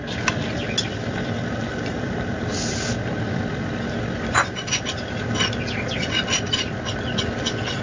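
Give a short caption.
Metal spatula scraping and clinking against a wok as chicken and spice paste are stirred, in irregular strokes over a steady sizzle.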